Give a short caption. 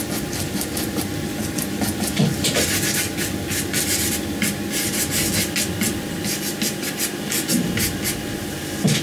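Flat paintbrush rubbing and scratching paint onto heavy paper in short, irregular strokes, with small clicks between them. A faint steady hum runs underneath.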